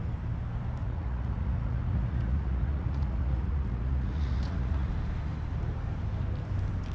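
Steady low outdoor rumble, with a few faint ticks that fit footsteps on asphalt.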